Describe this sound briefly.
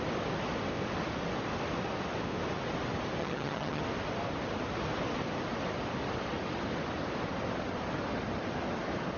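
Whitewater rapids of a fast river cascade rushing, a loud, steady, unbroken noise of churning water.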